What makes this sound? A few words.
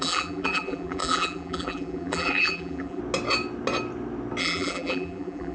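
spoon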